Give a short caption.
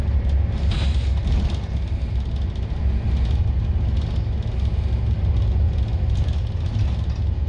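Scania N230UD double-decker bus heard from the upper deck while under way: a steady low rumble from its five-cylinder 9-litre diesel and the road, with faint whines that slide down in pitch as the speed changes and a few short knocks from the body.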